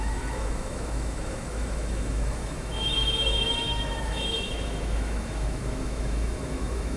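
Steady low hum and hiss of background room noise, with a brief high-pitched call, like an animal's, about two and a half seconds in.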